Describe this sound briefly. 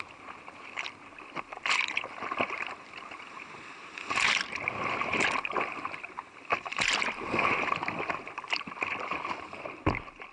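White water rushing around a kayak, with water splashing against the boat-mounted camera and hull.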